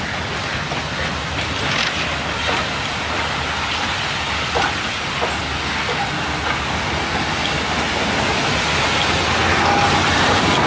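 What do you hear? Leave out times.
Sri Lanka Railways Class B2b steam locomotive No. 213 moving slowly through the yard, its wheels clicking over the rail joints and steam hissing from the cylinders.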